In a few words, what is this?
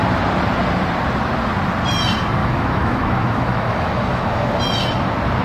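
outdoor ambience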